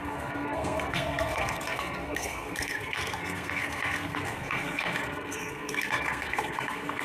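Metal spoon beating egg batter with chopped onion and tomato in a stainless steel bowl: quick, irregular clinks and scrapes of the spoon against the bowl.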